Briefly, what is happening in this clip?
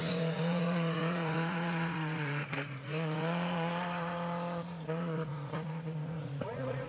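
Engines of compact pickup trucks racing on a dirt track, their pitch climbing as they accelerate and dropping as they back off for the turns, with several long pulls.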